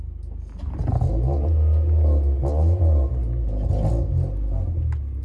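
Honda Civic Si engine idling, then revved up about half a second in and held for roughly four seconds before dropping back toward idle.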